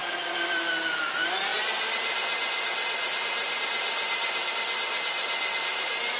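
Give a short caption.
Electric hand drill running with a bit cutting down through a Model T Ford engine's lifter bore into the valve guide, to bring the two into line. The motor whine sinks in pitch as the bit bites.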